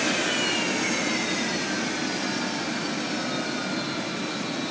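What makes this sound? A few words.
jet engine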